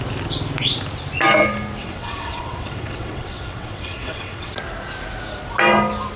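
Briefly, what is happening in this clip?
Birds chirping now and then over faint handling of leafy stems.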